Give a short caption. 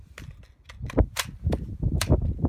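Gunfire at an outdoor range.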